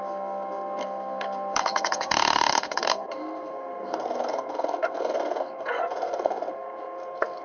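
Kitchen food-preparation noises over a steady hum: a loud crackling rustle about one and a half seconds in, lasting about a second and a half, then softer irregular handling sounds.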